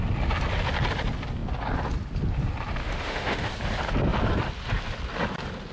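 Mountain bike tyres rolling and crunching over a dirt trail strewn with dry leaves as riders come down past the camera. A heavy low rumble of wind on the microphone runs underneath.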